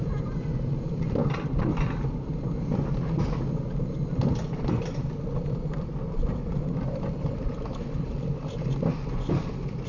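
Alpine coaster sled running fast down its tubular steel track: a steady rumble of the wheels on the rails, with a few short sharp knocks along the way.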